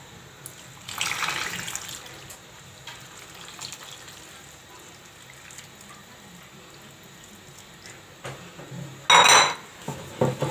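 Broth poured from a glass bowl over stuffed grape leaves in a clay pot: a soft splashing pour about half a second in, then only faint liquid sounds. Near the end, a sharp clink of the glass bowl set down on the countertop, followed by a few small knocks.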